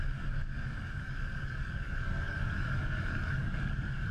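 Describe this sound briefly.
Yamaha YZF-R125's 125 cc single-cylinder four-stroke engine ticking over at a stop.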